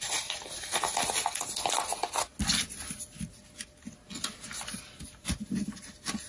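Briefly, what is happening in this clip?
Thin origami paper crinkling and rustling as a twist-fold tessellation is folded and creased by hand, in scattered soft crackles.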